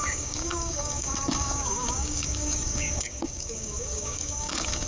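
Steady high insect chirring, with a handful of sharp clicks and knocks scattered through it as the trapped catch of apple snails and prawns is sorted by hand on the ground.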